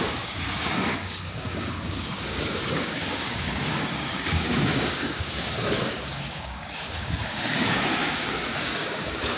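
Small waves washing up on a sandy beach, the wash swelling and fading about every three to four seconds, with some wind rumble on the microphone.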